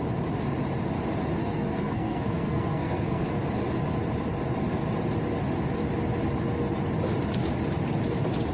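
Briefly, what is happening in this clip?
A road vehicle cruising steadily on freshly resurfaced asphalt, heard from inside the cabin: continuous engine and tyre noise with a hum that rises a little in pitch and falls back again.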